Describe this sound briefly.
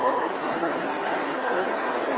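Steady wash of surf breaking along a sandy beach.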